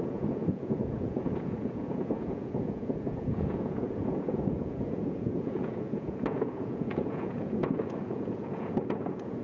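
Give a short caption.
New Year fireworks and firecrackers going off in the distance.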